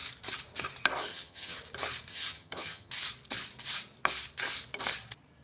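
Spatula stirring dry spices (coriander seeds, lentils, dried red chillies) in a nonstick pan: quick rustling scrapes of the seeds across the pan, about three strokes a second, stopping near the end.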